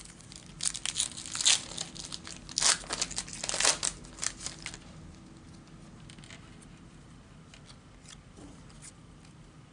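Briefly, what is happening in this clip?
Foil trading-card pack wrapper being torn open and crinkled.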